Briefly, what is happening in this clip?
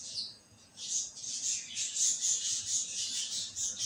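Minced meat, onions and spices sizzling in hot oil in a nonstick wok while a plastic spatula stirs them. The sizzle comes in two spells.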